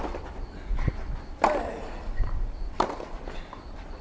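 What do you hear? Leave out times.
Tennis rally on a clay court.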